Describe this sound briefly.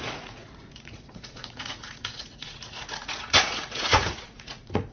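A sealed hobby box of football trading cards being torn open by hand and its packs pulled out and handled: irregular bursts of tearing and rustling wrapper, cardboard and foil packs, with short quiet gaps between.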